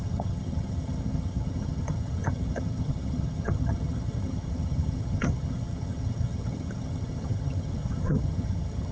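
Clicks and knocks from the plastic rear centre armrest and cup holders of a Mercedes C300 as they are handled and the armrest is pushed up into the seat back. Two sharper clicks come about five and a half and eight and a half seconds in, over soft low thumps.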